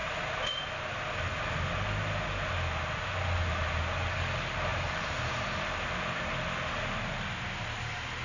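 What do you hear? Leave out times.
Steady machine-shop noise: an even, loud hiss with a steady hum.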